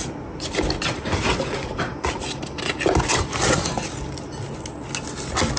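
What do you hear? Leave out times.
Cardboard wine-glass box being opened by hand: flaps and inserts rubbing and scraping against each other.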